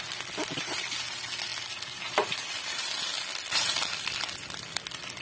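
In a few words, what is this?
frying food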